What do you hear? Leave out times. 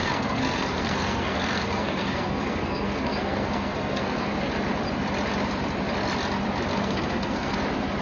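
1941 Ford tractor's four-cylinder flathead engine running steadily as the tractor is driven along a dirt trail, heard close up from the driver's seat.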